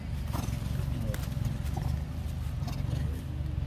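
Outdoor ambience: a steady low rumble with a few scattered clicks and faint short calls.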